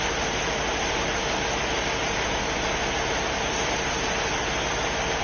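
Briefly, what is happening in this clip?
Distant jet airliner engines running on the runway.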